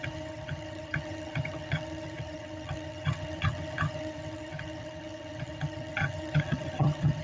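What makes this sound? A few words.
mouse wheel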